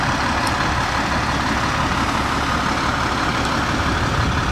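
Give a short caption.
Fire engine's diesel engine idling steadily, a dense, even rumble with no siren.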